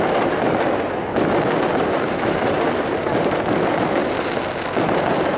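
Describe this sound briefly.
Fireworks display: a continuous dense barrage of shell bursts and crackling, with many sharp pops and no pause.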